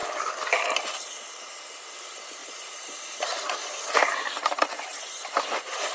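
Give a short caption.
Tap water running into a stainless steel bowl of pork back ribs in a steel sink, with repeated splashing as gloved hands turn the ribs to rinse the blood out of them.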